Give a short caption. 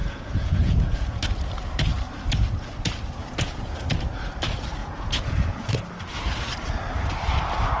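Gloved hands scraping and digging wet soil and snow out of a trap bed, with many small clicks and knocks of pebbles and of a steel foothold trap being handled and set into the hole.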